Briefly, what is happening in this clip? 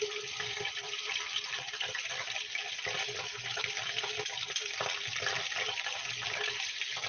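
Bacon strips sizzling in hot, bubbling fat in a nonstick frying pan.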